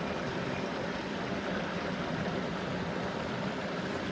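Small cascade of a mountain brook spilling into a pool: a steady rush of running water.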